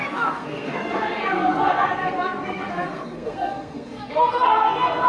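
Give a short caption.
Several people talking and calling out at once, overlapping chatter.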